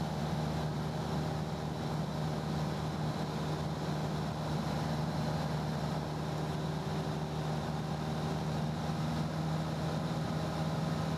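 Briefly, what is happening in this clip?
Aircraft engine running at steady cruise power: a constant low drone with an even rushing noise over it, unchanging throughout.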